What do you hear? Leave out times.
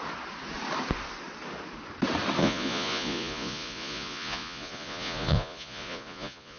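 Axe splitting firewood on a chopping block.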